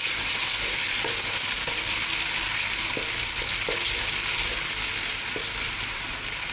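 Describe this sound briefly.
Chopped onion sizzling in hot oil in a metal kadhai while a wooden spatula stirs and scrapes it.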